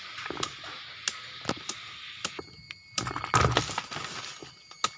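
Machete blade working into the base of a sugar palm flower stalk. Scattered sharp clicks and knocks, with a louder, longer scrape about three and a half seconds in.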